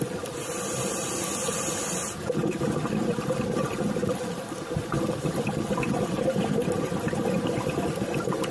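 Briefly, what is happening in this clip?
Scuba regulator breathing underwater.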